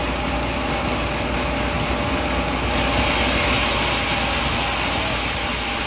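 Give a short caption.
Band sawmill machinery running steadily with an engine-like hum.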